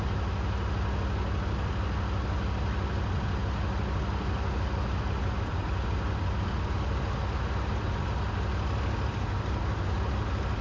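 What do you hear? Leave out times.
1973 Ford F-350's 390 V8 with a two-barrel carburettor firing up: a click or two.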